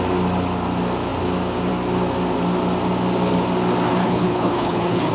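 Jet boat's engine running steadily, a low even hum.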